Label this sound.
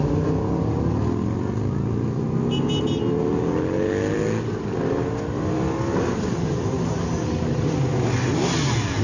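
motorcycle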